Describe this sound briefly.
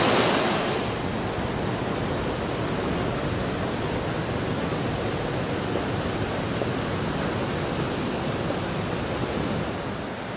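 Steady rush of water falling over a stone fountain ledge.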